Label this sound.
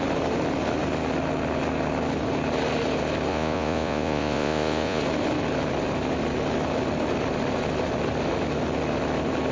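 gyroplane engine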